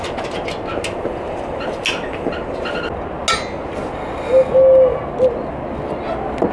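A few sharp clicks and a clink of lids on ceramic spice bowls, the loudest near the end. Partway through, a bird calls three hooting coos, short, long, short.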